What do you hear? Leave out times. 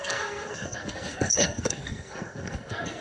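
A basketball dribbled on a court.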